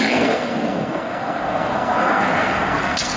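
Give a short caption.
BMW Z4 sports car engine revving.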